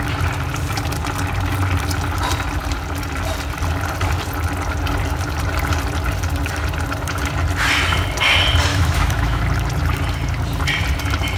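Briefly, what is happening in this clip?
A stainless-steel pot of tofu and minced-meat sauce simmering steadily, with wooden chopsticks clicking sharply against the pot a few times as the tofu is turned.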